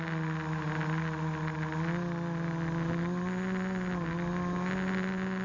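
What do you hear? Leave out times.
Quadcopter's electric motors and propellers running in flight, a steady multi-toned whine that dips and rises in pitch with the throttle.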